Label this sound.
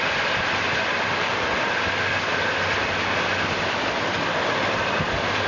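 train horn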